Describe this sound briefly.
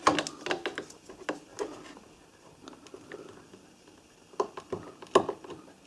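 Scattered light taps and scratches of multimeter probe tips and fingers on a circuit board.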